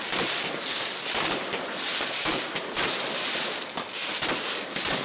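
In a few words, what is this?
fireworks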